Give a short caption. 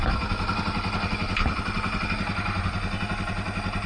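Dirt bike engine idling steadily with an even, rapid pulse.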